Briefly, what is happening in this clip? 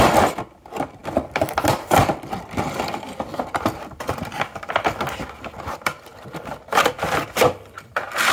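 A toy-car multipack being opened by hand: irregular tearing, scraping and crinkling of the cardboard box and its clear plastic tray.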